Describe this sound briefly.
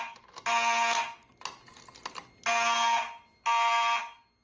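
Fire alarm horns sounding the temporal-three evacuation pattern.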